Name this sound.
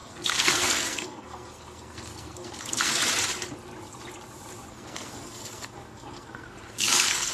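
sponge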